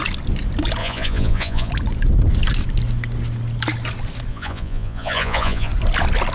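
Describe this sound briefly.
A spade scooping and churning in a waterlogged privy pit: wet mud and water sloshing, dripping and trickling off the blade, with gritty scraping and clicking as the steel grinds against broken window glass in the muck.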